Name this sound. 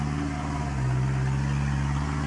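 car engine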